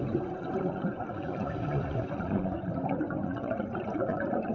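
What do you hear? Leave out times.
Scuba diver's exhaled regulator bubbles and water noise heard underwater.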